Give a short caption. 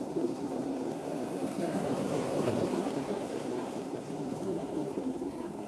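Ocean surf.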